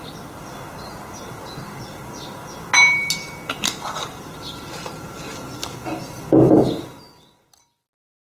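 A metal spoon clinking against a ceramic bowl while stirring a coffee-grounds scrub. There is a ringing chink about three seconds in, then a few lighter clicks, then a louder dull knock about six and a half seconds in. The sound cuts off abruptly about seven seconds in.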